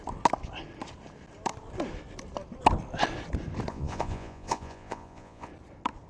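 One-wall handball rally: sharp, irregular smacks as the rubber ball is struck by hand and slaps off the wall and the court, the loudest about two and a half seconds in, with quick sneaker footsteps and scuffs between hits.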